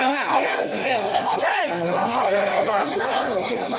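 Several people talking loudly at once, their voices overlapping without a break: a heated argument between villagers and a minister over unkept promises.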